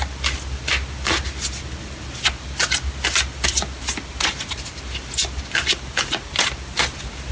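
A tarot deck being shuffled by hand: a string of light, irregular clicks and snaps of cards.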